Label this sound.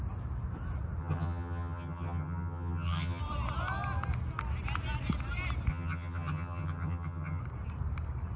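voices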